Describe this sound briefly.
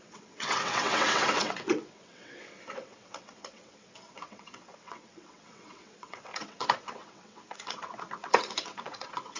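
Model railway locomotive running on the track.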